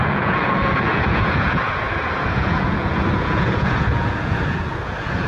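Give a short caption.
Airbus A340-600's four Rolls-Royce Trent 500 turbofans on final approach.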